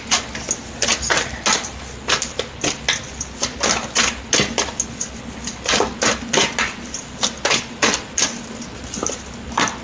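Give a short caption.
Tarot cards being shuffled by hand.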